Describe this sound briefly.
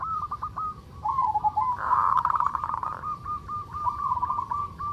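Male zebra dove (local perkutut) giving its rolling 'ngerot' (kerot) call, the call of a bird in breeding condition: fast runs of short curling coos.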